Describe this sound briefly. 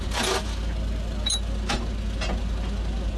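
Metal clinks and knocks from hand work on a truck wheel hub, scattered and short.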